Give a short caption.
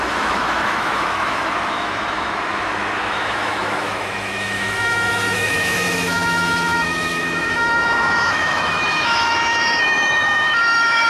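Fire brigade vehicles driving past in traffic, with a steady roar of engines and tyres.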